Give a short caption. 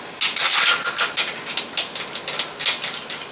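Small metal bolts and parts clicking and clinking against the plastic-and-metal valve body of a Mercedes 722.6 automatic transmission as they are set in place by hand.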